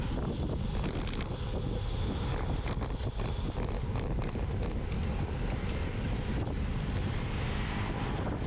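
Wind rushing loud and steady over the microphone of a camera riding on a road bike at racing speed, with a few small clicks.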